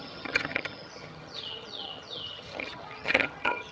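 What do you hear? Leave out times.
Scattered sharp metal clicks and taps from a chainsaw carburetor body and a screwdriver being handled and worked on a small screw. Under them is a faint hiss, with a few short, steady high tones now and then.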